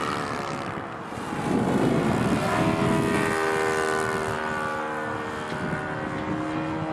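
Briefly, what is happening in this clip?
SC 91 four-stroke glow engine of a Tucano RC model plane, swinging a three-blade propeller, running in flight over several passes.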